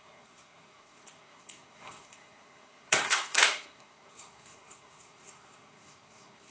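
Small metal screws and nuts clicking lightly as they are handled and the nuts are turned off. About three seconds in, a short loud clatter of three or four metal clicks as the screws are set down on the table.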